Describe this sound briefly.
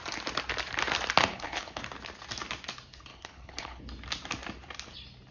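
Small objects, among them a plastic phone stand, being picked up and set down on a desk: scattered light clicks and taps over a faint steady hum.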